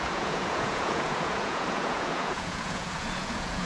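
Steady rush of water from a small waterfall and rocky rapids, a constant hiss whose tone shifts about two and a half seconds in.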